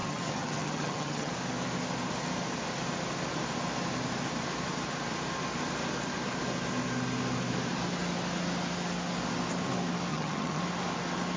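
Somero S-840 laser screed running steadily as it levels fresh concrete: a constant engine hum with an even hiss over it.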